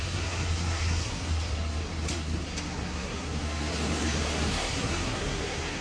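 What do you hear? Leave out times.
A steady low hum of a running motor or engine.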